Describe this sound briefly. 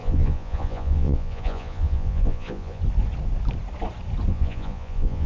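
Wind buffeting the microphone in irregular gusts, with water slapping against the hull of an anchored boat.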